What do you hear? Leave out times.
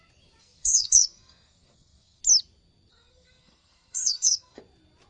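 White-eye (pleci) calling.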